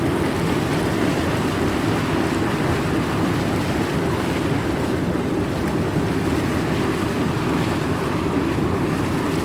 Soundscapes > Nature
Ambiance Hot Spring Furnas Caldeiras Loop Stereo 01
Hot Spring - Close/Medium Recording - Loop Recorded at Furnas (Caldeiras), São Miguel. Gear: Sony PCM D100.
bubblingwater, bubbling, hissing, caldeiras, environmental, azores, fieldrecording, vapor, thermal, furnas, saomiguel, nature, hotsteam, portugal, relaxation, boiling, hotspring, loop, water, natural, geothermal, stereo, soundscape, ambience, steam, outdoor